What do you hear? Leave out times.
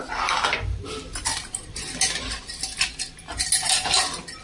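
Metal ladle clinking and scraping against a metal kadai of gravy.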